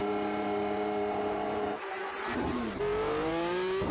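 A racing engine holding a steady speed, dropping off about one and a half seconds in, then revving up again in rising sweeps near the end.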